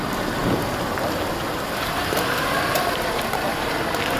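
Outdoor street ambience: steady traffic noise from passing vehicles, with a few light clicks scattered through it.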